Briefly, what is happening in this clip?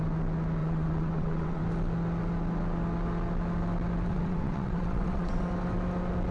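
1980s Proton Saga race car's four-cylinder engine heard from inside the cabin, running hard at high revs.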